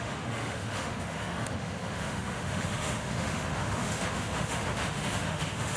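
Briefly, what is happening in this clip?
Bulkhead flatcars loaded with steel slabs rolling past in a CSX freight train: a steady loud rumble of steel wheels on rail, with irregular clicking as the wheels cross rail joints.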